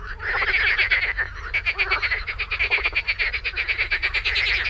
Entrelacs, France - La mare aux grenouilles.
Dans la forêt domaniale de la Deysse près d'Albens, les grenouilles en folie. Enregistreur Teac Tascam DAP1, extrait d'un CDR gravé en 2003.
France métropolitaine, France, 3 April 2003, 10:30